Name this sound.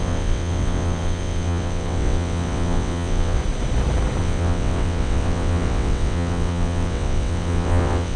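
ducted fan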